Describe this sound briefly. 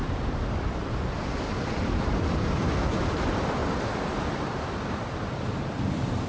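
Heavy storm surf: large waves breaking and churning, with wind buffeting the microphone.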